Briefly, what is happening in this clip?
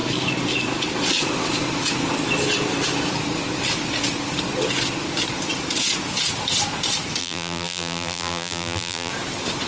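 Scattered sharp crackles and clicks from smouldering straw embers being poked with a bamboo stick.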